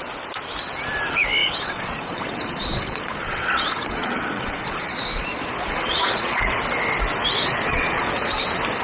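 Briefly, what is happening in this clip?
Steady rush of river water flowing around a wading angler, with birds chirping on and off.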